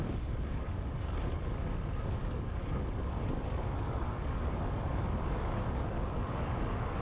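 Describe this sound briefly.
Steady rush of wind on the microphone of a moving bicycle.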